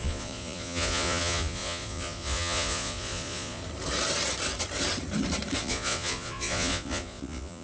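Sorrel (gongura) leaves frying in hot oil in a steel pot, with a metal spatula stirring and scraping against the pot. The scrapes and clinks come thick in the middle, then die down to a quieter sizzle.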